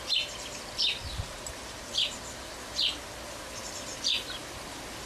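A bird calling repeatedly in the garden: short, high, falling chirps, about one a second.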